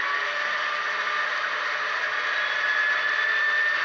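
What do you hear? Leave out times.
ESU sound decoder in an HO-scale BR 232 'Ludmilla' diesel model, playing its locomotive sound through the model's small speaker.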